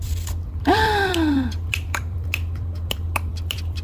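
Pomeranian puppy gives one short whine that rises briefly and then falls in pitch, followed by a run of sharp, irregularly spaced clicks, over a steady low hum.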